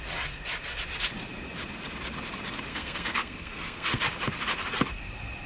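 Short, scratchy rubbing strokes of a watercolour brush on paper, in a quick run at the start and another from about three and a half seconds in, with a few light taps near the end.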